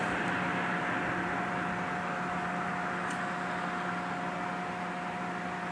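Firefighting helicopter heard at a distance as a steady rushing noise with a constant hum, while it hovers and drops water on a brush fire.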